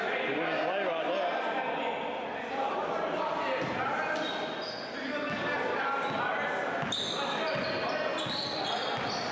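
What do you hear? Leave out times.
Basketball bouncing on a wooden gym floor amid indistinct players' and onlookers' voices echoing in a large hall.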